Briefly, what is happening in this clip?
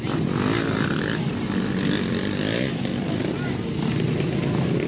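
Several enduro dirt-bike engines running close by, revs rising and falling as the riders blip the throttle through a slow muddy section.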